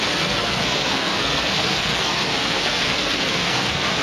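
Steady rushing of a fast mountain stream running over rocks and small rapids.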